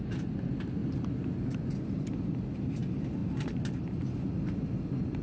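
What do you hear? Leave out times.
Steady low roar of a Boeing 737 airliner in flight, heard inside the cabin: engine and airflow noise, with a few light clicks scattered through it.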